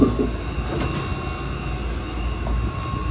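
Steady low rumble with a faint constant hum; a clatter of glass jars dies away in the first half-second, and there are a couple of faint ticks.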